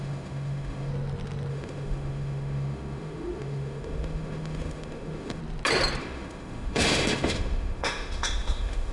Montreal: RCA Building (outside) - RCA Building (outside)
equipment used: Stereo field recorder (Zoom H2)
Just outside the building by a dumpster